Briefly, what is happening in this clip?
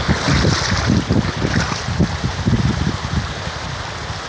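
Shallow mountain river rushing steadily over a stony riffle, with a few low rumbles on the microphone.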